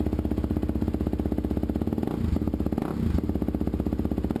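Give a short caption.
Husqvarna TE511 dirt bike's single-cylinder four-stroke engine running at a steady idle.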